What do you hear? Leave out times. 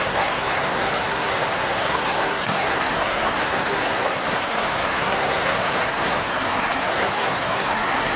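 Creek water cascading over rock ledges below a small waterfall: a steady, unbroken rush of white water.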